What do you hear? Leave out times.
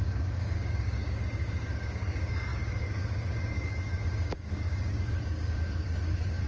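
Several CSX GE diesel-electric freight locomotives passing at close range, a loud steady engine rumble with rail and wheel noise.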